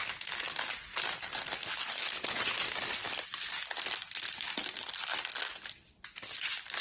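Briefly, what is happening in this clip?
Clear plastic sleeve crinkling and rustling continuously as it is handled.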